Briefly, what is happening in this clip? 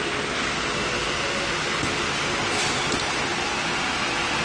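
Steady background hiss of room noise, like a fan or air conditioning.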